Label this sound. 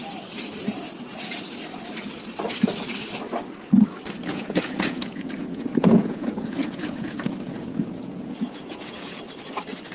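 spray paint can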